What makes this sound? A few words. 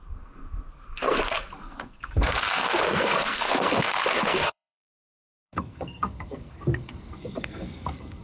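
water splashing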